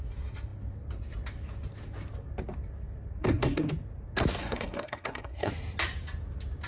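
Sharp plastic clicks and knocks of truck door trim being handled and clipped into place: scattered single snaps, a quick cluster about halfway through, the loudest just after, and a few more toward the end.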